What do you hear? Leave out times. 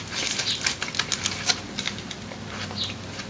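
A person quietly chewing a burrito.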